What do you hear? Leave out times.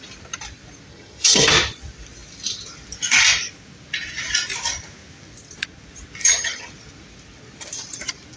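Irregular small clicks, clinks and rustles of hands handling wires and small metal connectors at a plastic control box.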